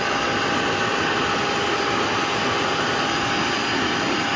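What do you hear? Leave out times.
An electric air blower switches on and runs with a steady whine, forcing air through a pipe into a homemade cast-iron pot forge and fanning the fire.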